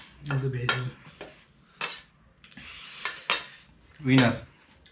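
A metal spoon and fork clinking and scraping against stainless steel plates while eating noodles, several separate clinks. Two short vocal sounds break in, the louder one about four seconds in.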